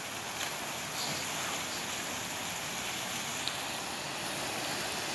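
A car driving slowly through deep floodwater, its wake rushing and splashing in a steady wash of water noise.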